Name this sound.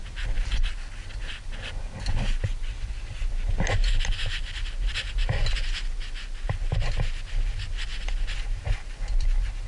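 breathing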